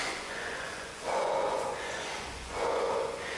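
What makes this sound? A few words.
breathing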